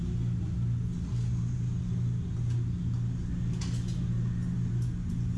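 Steady low mechanical hum with a constant low drone, plus a few faint ticks.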